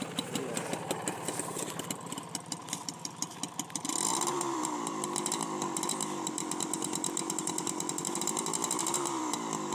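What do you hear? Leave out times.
Honda H100S CDI motorcycle's small single-cylinder engine idling with a steady pulse.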